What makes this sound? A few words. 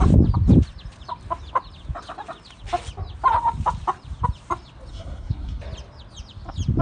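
chicken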